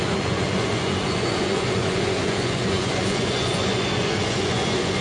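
Steady engine and airflow noise inside the cabin of a Boeing 767-300ER airliner descending on approach: a low, even rush with a faint high steady whine.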